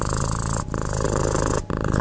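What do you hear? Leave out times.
Domestic cat purring close to the microphone: a steady rumble that pulses in a regular rhythm.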